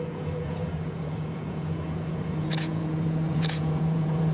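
Vintage Rotterdam RET tram 535 with its trailer approaching along the track: a steady low hum that grows slowly louder. Near the middle there are two brief, sharp hissing noises about a second apart.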